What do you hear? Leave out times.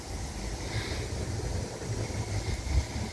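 Steady low outdoor rumble.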